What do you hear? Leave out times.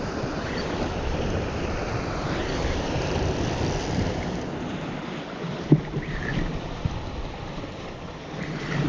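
Wind buffeting the microphone over open sea, with waves and water sloshing underneath.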